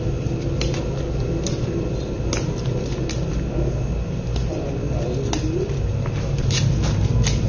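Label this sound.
vegetable stems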